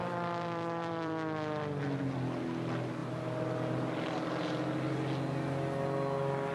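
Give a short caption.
Christen Eagle aerobatic biplane's piston engine and propeller droning overhead.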